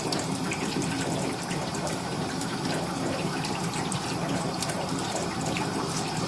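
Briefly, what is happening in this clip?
Kitchen tap running into a stainless steel sink, with scattered drips and small splashes.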